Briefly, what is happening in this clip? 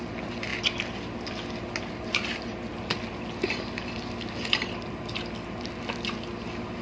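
Eating sounds: chewing with scattered soft clicks and smacks as fingers pick apart fried milkfish (bangus), over a faint steady hum.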